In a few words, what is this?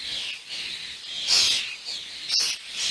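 bird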